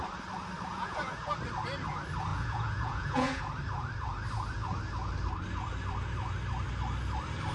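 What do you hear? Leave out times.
Fire truck siren heard from inside the cab of a 2006 American LaFrance Eagle tower ladder on an emergency run.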